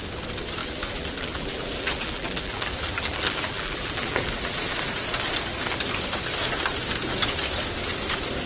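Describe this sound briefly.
Steady patter of precipitation: an even hiss, dense with fine crackles.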